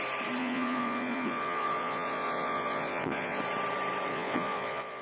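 ERYONE Star One 3D printer running: a steady fan hiss with stepper motors whining in thin tones that start and stop. There is a sharp click about three seconds in.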